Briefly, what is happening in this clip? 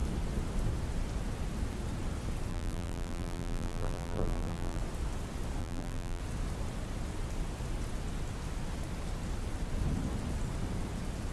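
Steady heavy rain with low rolling rumbles of thunder that swell and fade several times.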